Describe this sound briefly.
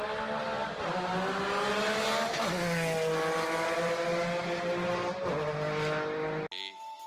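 Rally car engines revving hard, rising and falling in pitch through gear changes, in a string of short clips cut one after another.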